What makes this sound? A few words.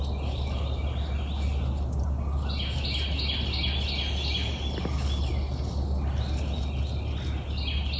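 songbird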